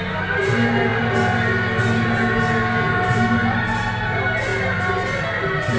Sec., Guiyang St., Wanhua Dist. - Traditional temple festivals